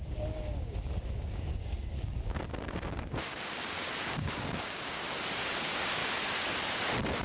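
Wind buffeting the microphone at the open door of a skydiving plane, over the low rumble of the aircraft's engine and propeller. About halfway through the sound changes suddenly to a loud, even rush of wind hiss.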